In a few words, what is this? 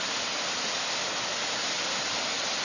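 river rapids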